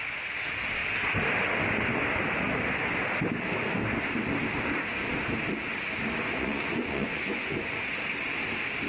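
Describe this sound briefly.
Rain falling steadily in a thunderstorm, a constant hiss.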